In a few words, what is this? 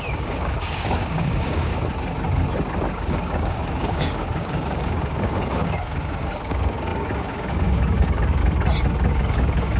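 jeep engine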